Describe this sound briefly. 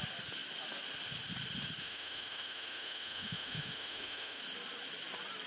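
A steady, high-pitched insect chorus hisses without a break.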